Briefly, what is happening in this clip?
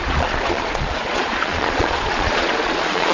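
Light waves lapping and splashing, with many small drips and trickles of water.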